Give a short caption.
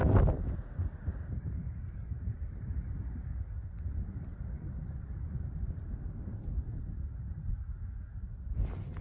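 Wind buffeting the microphone.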